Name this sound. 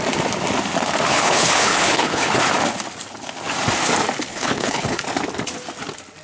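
straw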